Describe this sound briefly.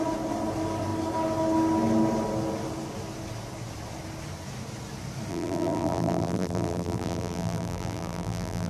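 A loud, drawn-out, trumpet-like drone of several tones sounding over the valley.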